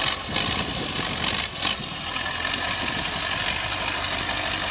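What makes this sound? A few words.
truck engine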